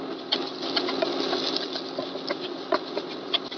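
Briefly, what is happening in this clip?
A wooden spatula stirring and tapping against a nonstick frying pan as a spiced scramble cooks, with many short knocks and scrapes over a steady low hum.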